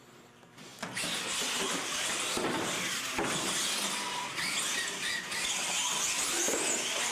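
Radio-controlled monster trucks launching off the start line about a second in and racing across a concrete floor: a sudden, loud, steady whine of motors and tyres.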